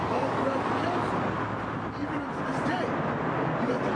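Steady road traffic noise from a busy street, an even rush with no breaks, with a man's voice speaking faintly over it.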